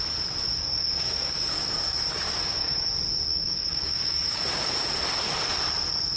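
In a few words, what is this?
waves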